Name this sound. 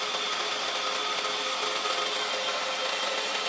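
band saw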